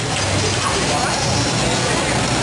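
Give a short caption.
Glassblowing furnaces running with a steady rushing noise and a slow low pulsing, under faint indistinct voices.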